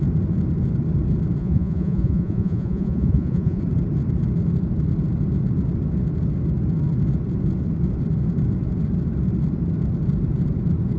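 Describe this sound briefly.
Steady low rumble inside the cabin of an Airbus A330-300 taxiing, with the engines at taxi power; the level holds even and does not build as it would on the takeoff roll.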